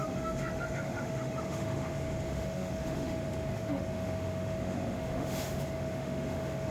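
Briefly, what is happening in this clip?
A steady machine hum with a constant whine runs throughout. Over it come a few short, soft chirping calls from the chickens and some scattered faint clicks.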